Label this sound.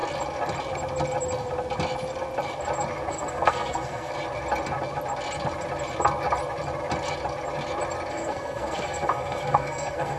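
electric tractor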